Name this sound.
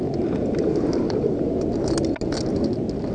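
wind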